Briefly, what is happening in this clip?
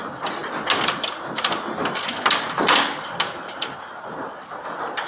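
Hailstones falling hard: a steady hiss of hail and rain with many irregular sharp clicks and knocks as stones strike brick paving and plastic garden chairs.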